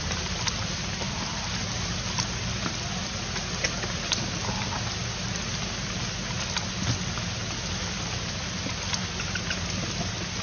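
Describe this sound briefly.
Steady rain hiss with scattered sharp drop ticks and a low steady hum underneath.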